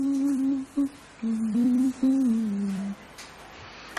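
A man humming a short tune with his mouth closed, a few held notes with small steps in pitch. It breaks off briefly about a second in, then resumes and steps down to a lower note before stopping a little after three seconds in.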